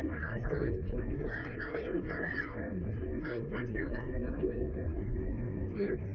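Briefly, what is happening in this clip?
Girls' voices talking indistinctly and intermittently over a steady low rumble.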